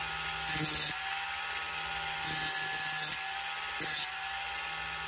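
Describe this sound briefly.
Ryobi OnePlus cordless rotary tool running at medium speed with a sanding disc: a steady motor whine that dips slightly in pitch each time the disc is pressed in, with repeated short bursts of hissing grinding as the disc sands curb rash off an alloy wheel rim.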